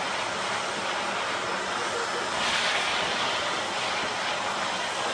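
Stick vacuum cleaner running steadily over carpet: a continuous rush of motor and air noise with a thin high whine.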